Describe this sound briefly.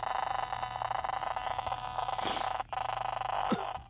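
Sound from an analog TV set's speaker pulling in a weak, distant UHF broadcast.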